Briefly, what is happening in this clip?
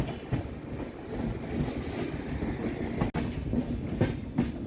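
LHB passenger coach wheels running over rail joints and points, heard from an open coach door.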